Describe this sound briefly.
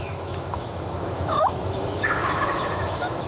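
Wild turkey yelping.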